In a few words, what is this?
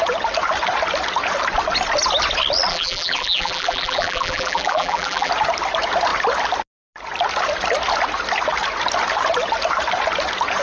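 stream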